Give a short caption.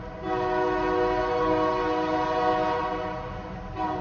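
Train horn blowing long blasts, a chord of several steady notes.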